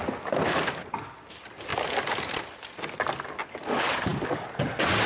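Scrap timber and rusty metal clattering and knocking as they are pulled about by hand, then a heavy crash about five seconds in as a large slab falls onto the floor.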